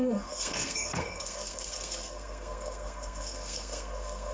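Two light clinks of kitchenware about a second in, each with a brief high ring, over the faint steady hum of a running ice cream machine.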